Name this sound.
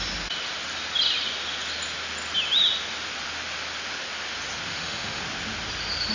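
birds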